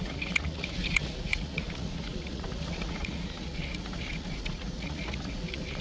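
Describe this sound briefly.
Car driving, its engine and tyre rumble heard from inside the cabin.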